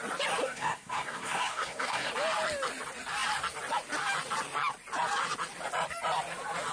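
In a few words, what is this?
goose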